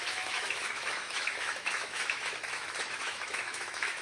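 Audience applauding: a dense, steady run of many people's handclaps that eases off slightly toward the end.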